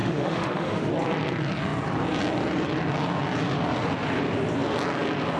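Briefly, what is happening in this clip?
F-35A Lightning II's Pratt & Whitney F135 jet engine in full afterburner during a maximum-power takeoff and climb into the vertical: loud, steady jet noise with pitch sweeps that fall as the jet passes and climbs away.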